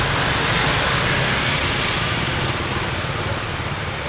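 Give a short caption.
Street traffic noise from motor scooters and cars passing, a steady wash of engines and tyres that swells and fades as they go by. It grows quieter in the latter part.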